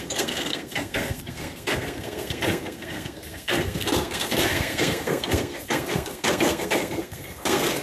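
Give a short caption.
Irregular footsteps and knocking handling noise on a hand-held camera's microphone while it is carried along the bridge.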